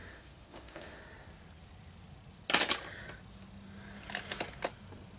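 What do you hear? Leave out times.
A few short clicks and taps of makeup tools being handled as a brush is picked up.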